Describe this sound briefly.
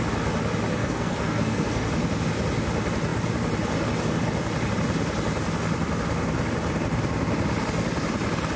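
Military helicopters, a UH-60 Black Hawk and a UH-1 Huey, running on the ground with rotors turning: a steady, loud turbine whine and rotor chop ahead of take-off.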